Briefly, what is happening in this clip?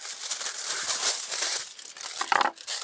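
Aluminium foil crinkling and rustling as it is wrapped tightly around a fish, with a fresh sheet cut off the roll with a knife.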